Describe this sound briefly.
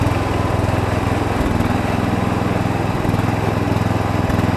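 Castel Garden lawn tractor engine running steadily while the tractor drives.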